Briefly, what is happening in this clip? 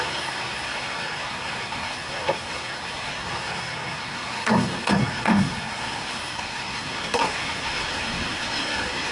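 A steady hiss.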